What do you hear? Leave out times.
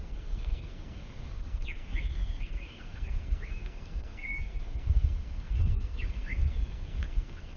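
Eastern Rosellas calling.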